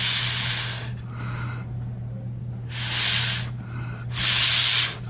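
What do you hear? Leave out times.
Breath blown through a plastic drinking straw to spin up a top made of neodymium magnet spheres. A few long breathy blasts come first.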